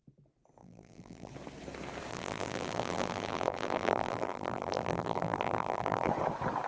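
Jeep Wrangler Rubicon rolling slowly along a gravel road: tyres crunching over loose gravel, with wind rushing across the side-mounted camera's microphone. The sound fades in over the first couple of seconds, then holds steady.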